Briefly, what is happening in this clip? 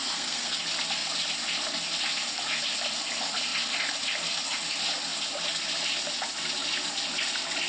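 Tap water running steadily into a drain: a constant rushing hiss with faint scattered crackles. It starts abruptly.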